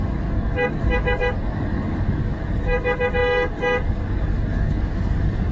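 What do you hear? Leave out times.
Steady road rumble inside a moving car. A vehicle horn sounds two bursts of quick short toots.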